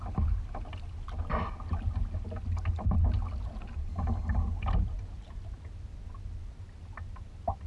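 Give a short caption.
Kayak out on choppy water: irregular paddle splashes and water slapping against the hull, each with a dull low knock.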